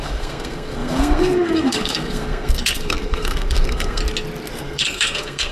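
A steel gate chain rattles and clinks against its metal latch as it is handled, in two bursts about three seconds and five seconds in. A cow moos briefly about a second in.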